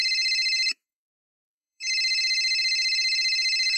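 Telephone ringing for an incoming call: a fast-trilling ring, two rings with about a second's pause between them, cut off when the call is answered.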